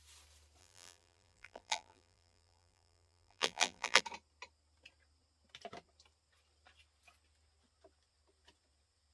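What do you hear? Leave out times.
Washed ceramic bowls clinking and clacking as they are set down and stacked on a wooden shelf rack.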